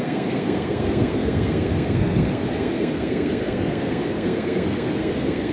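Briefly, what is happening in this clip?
Steady rushing of a fast-flowing mountain river.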